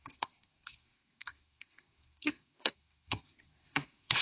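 Scattered faint clicks, then a short hiss of noise near the end that is the loudest sound.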